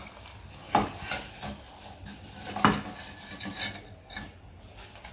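Wire-mesh frying skimmer scraping and knocking against a stainless-steel kadai while lifting fried gujiya out of the oil, with a few sharp metal clinks, the loudest about a second in and again near three seconds.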